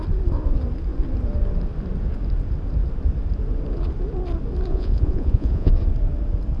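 Wind buffeting the microphone with a steady low rumble, while cats meow in drawn-out, wavering calls near the start and again about four seconds in.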